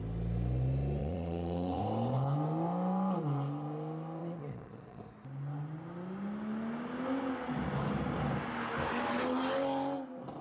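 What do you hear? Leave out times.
Toyota Supra MK5 with a newly fitted aftermarket exhaust idling steadily in a basement garage, which makes it sound louder.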